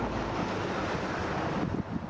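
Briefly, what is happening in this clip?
Demolition excavator's diesel engine and hydraulics running steadily as its grab works at a brick building, with wind noise on the microphone.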